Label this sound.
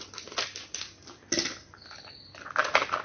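plastic bag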